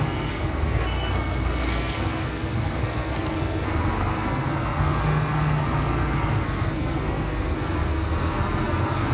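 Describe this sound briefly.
Forklift engine running under load, revving up several times as it lifts and moves a heavy crate of glass sheets.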